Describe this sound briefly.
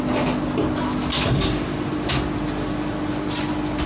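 Oven being loaded and shut: a few light clacks of a metal tray and oven parts.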